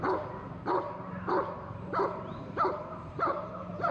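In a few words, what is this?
dog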